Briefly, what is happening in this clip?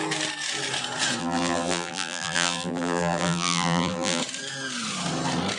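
Kitchen Cook 7-in-1 electric juicer running while carrots are pushed through it. The motor's pitch sags and recovers under the load, with crunching clicks from the shredding carrot.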